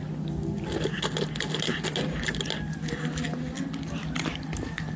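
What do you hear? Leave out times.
A cat chewing dry kibble, with a run of irregular, sharp crunches as it bites down.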